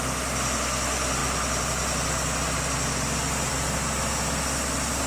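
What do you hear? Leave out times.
A 2013 Freightliner 108SD Vactor vacuum truck's diesel engine running steadily while the hydraulic boom lifts the suction hose.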